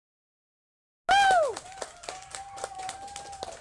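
Hands clapping, starting suddenly about a second in with a loud whoop that rises and falls in pitch, then a steady held high note over the applause.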